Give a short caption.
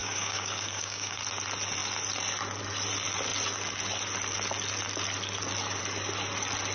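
Raw potato cubes frying in hot oil in a kadai: a steady sizzle with scattered crackles and pops.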